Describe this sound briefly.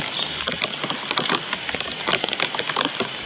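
Steady rain falling, a dense, even run of drop hits with no let-up.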